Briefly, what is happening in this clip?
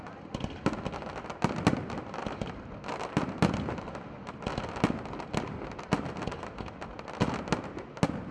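Fireworks barrage.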